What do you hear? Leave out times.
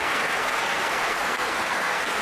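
Audience applauding after a live string quartet performance ends.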